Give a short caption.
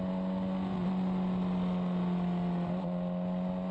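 Suzuki GSX-R sport bike's inline-four engine heard onboard: off the throttle with the revs falling and staying low.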